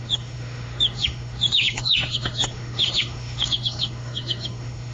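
Young chicks, five to eight days old, peeping: a quick string of short, high, falling peeps that stops shortly before the end.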